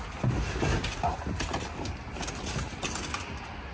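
Car keys jangling with a few light clicks and knocks as the driver gets into the Jaguar and works the ignition key. The battery is completely dead, so the engine does not crank.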